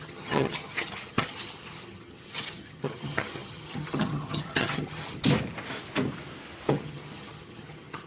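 Scattered knocks and clatter of people moving about a wooden-floored room: boots on the floorboards and a rifle being handled, about a dozen separate sharp knocks with no steady sound between them.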